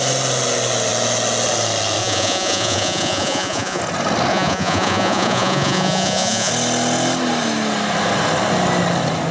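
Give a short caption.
Turbocharged diesel pro stock pulling tractors running flat out under load as they drag a pulling sled, with a loud, steady engine note.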